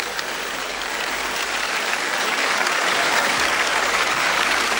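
Audience applauding, the clapping swelling steadily louder.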